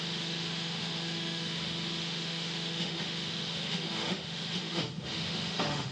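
Hydraulic press brake running with a steady hum while sheet-metal plate is bent into angles. A few knocks and changes in the sound come in the last few seconds.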